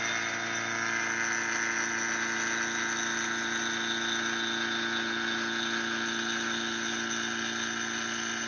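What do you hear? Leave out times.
WMT HM-46 CNC mill running, with a steady hum and whine.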